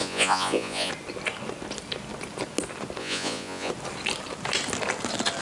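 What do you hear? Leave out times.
Close-up chewing and biting of a bakso beef meatball in chili sauce: wet, irregular mouth sounds.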